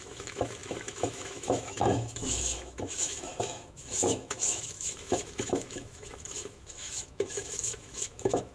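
Wire whisk stirring thick cake batter in a stainless steel bowl, its wires scraping and knocking against the metal in irregular strokes, with a few louder clanks. The batter is being lightened with a first third of beaten egg whites.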